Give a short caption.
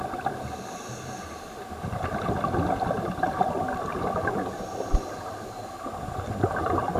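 Scuba diver breathing through a regulator underwater, heard through a housed camera: a thin hiss on each breath in.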